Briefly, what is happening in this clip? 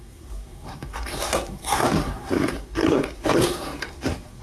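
Ice being bitten and chewed close to the microphone.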